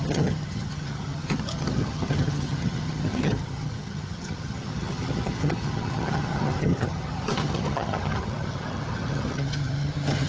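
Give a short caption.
Irregular clicks and knocks of hands and tools working at a car's plastic inner wheel-arch liner, a few sharper knocks standing out, over a steady low hum.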